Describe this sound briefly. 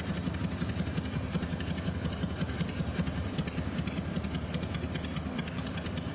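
Cloth rubbing a thick paste of chrome polish hard against a chrome pipe: a steady, gritty scrubbing that goes on without a break.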